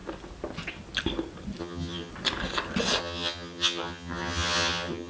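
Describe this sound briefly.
Close-miked, wet chewing and mouth smacks of someone eating spicy mutton curry with rice by hand, with many irregular sticky clicks.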